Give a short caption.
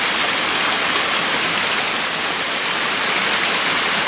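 Waterfall.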